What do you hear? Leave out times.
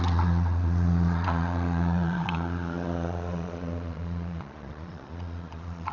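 Busy city road traffic: engines and tyres running together without a break.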